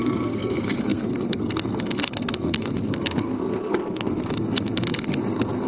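Mountain bike rolling fast over a dirt and gravel forest track: steady tyre rumble with frequent clicks and rattles, and wind on the microphone.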